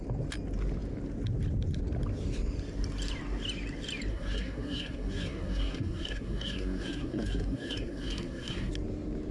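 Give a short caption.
Boat engine idling with a steady low hum and a held tone.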